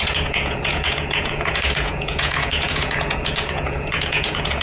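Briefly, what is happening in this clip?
Computer keyboard being typed on in quick runs of keystrokes.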